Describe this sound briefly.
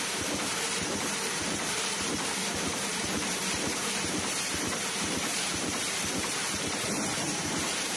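A JAGER GD6 mesh welding line running.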